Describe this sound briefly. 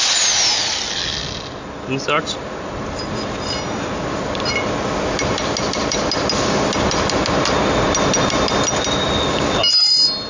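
Angle grinder fitted with an 8mm dry-drilling bit running at full speed while the bit cuts into hard ceramic tile, a steady high whine with a pitched ringing through most of the cut.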